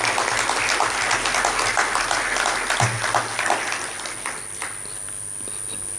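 Audience applauding: many hands clapping together, which thins out and stops about four and a half seconds in.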